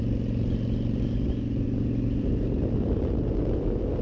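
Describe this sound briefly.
Motorcycle engine running steadily at cruising speed, with wind rushing over the microphone.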